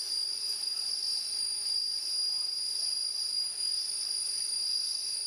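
Potato slice processing line machinery running: a steady mechanical noise topped by a constant high-pitched whine that holds one pitch.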